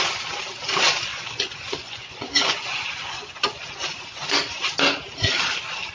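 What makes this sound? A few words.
spatula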